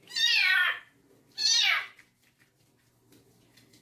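Young kitten meowing while being bathed in water: the end of one cry right at the start, then two more high-pitched meows that fall in pitch, about a second apart, in the first half.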